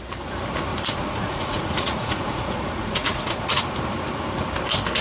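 Sheet of paper being handled and unfolded: a handful of sharp, short crinkles and snaps spread irregularly over about five seconds, over a steady low hiss.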